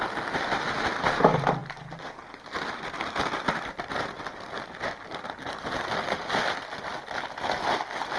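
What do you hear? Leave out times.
Thin plastic cookie packaging crinkling and crackling as the outer bag is opened and the individually wrapped packs are shaken out onto a cloth-covered table.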